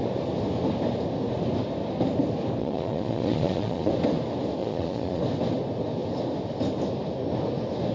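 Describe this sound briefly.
Train heard from on board.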